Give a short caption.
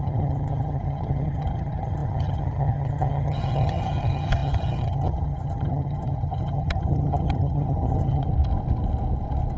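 Riding noise from a bicycle on a tarmac path, picked up by a handlebar or helmet camera: a steady low rumble of wind and tyres.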